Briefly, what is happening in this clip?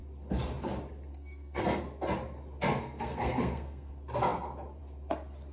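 Dishes and cookware being loaded into a dishwasher: a string of irregular clatters and clinks of crockery and pans.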